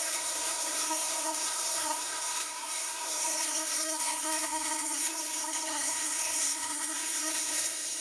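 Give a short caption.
Electric wood router running at high speed with a steady high whine, its bit cutting a wooden spar being rounded on a router lathe.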